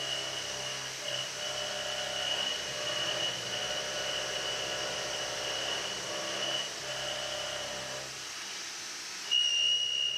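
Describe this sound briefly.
CNC milling machine cutting a metal block with an end mill: a steady high whine from the spindle and cutter over the machine's hum and cutting noise.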